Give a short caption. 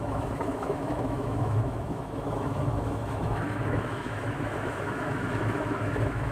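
Floodwater rushing and splashing as it pours through a cleared road culvert drain.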